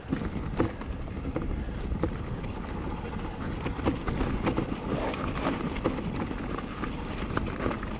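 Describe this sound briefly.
Santa Cruz mountain bike clattering down a steep, rocky trail.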